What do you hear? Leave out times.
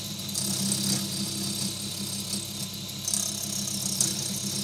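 Low-end wood lathe running with a wood blank spinning on it, its motor giving a steady hum, while a turning tool cuts the blank with an uneven scraping, rattling hiss that comes and goes.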